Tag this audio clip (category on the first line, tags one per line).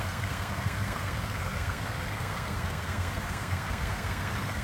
Soundscapes > Nature
BYSTRA
STREAM
WATER
MOUNTAIN
FIELD-RECORDING
NOISE
POTOK